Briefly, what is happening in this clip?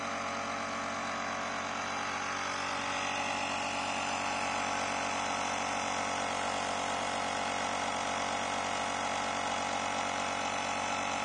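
The small piston air compressor built into a Motomaster Eliminator 1400 booster pack runs steadily as it inflates a car tyre.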